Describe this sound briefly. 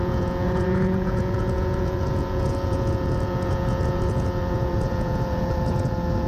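Motorcycle engine droning steadily at highway cruising speed, with a dense low rumble underneath.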